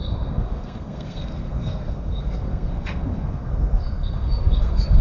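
A small songbird calling in quick runs of short, high notes, once at the start and again about four seconds in, with a single sharp chirp between them, over a steady low rumble. Footsteps on the path come closer near the end.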